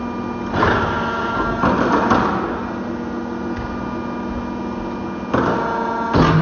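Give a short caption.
Pipe-bending machine running: a steady hum of several tones, broken by repeated short, louder bursts of clanking and rushing noise as it bends a steel pipe. The hum changes pitch after some of the bursts.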